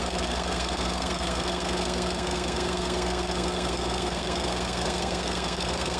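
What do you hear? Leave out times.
A machine running steadily: a constant mechanical hum and whirr with several fixed tones, unchanging throughout.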